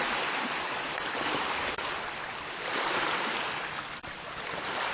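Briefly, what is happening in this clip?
Small waves washing over a gravel beach.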